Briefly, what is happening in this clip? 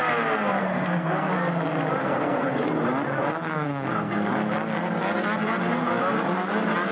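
Engines of several Fiat race cars revving and passing, several at once, their pitch rising and falling as they go by.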